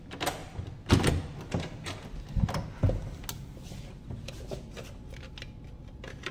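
Irregular sharp clicks and knocks of a hotel door's key-card lock and lever handle as the door is unlatched and pushed open, with a low thump about three seconds in and a few more clicks near the end.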